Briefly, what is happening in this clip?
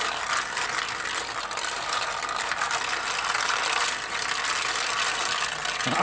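3D-printed plastic marble maze being worked by hand: its Archimedes-screw lift is turned by the top knob while balls rattle and click along the plastic tracks.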